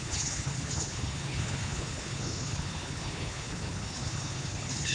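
Outdoor ambience: a steady low rumble with several short, high bird chirps that fall in pitch. The chirps come about half a second in, twice more around the one-second mark, and again near the end.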